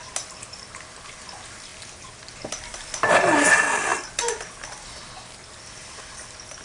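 Dry cat food poured by hand into a plastic pet bowl: a brief rattle of kibble about halfway through, with a few light taps and clicks before and after.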